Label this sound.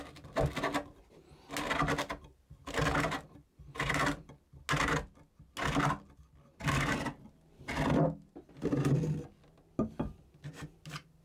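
reamer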